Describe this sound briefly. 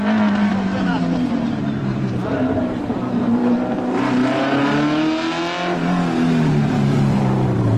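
Alfa Romeo saloon race car's engine revving hard and lifting off over and over as it weaves through a slalom of cones, its pitch climbing and dropping with each burst of throttle.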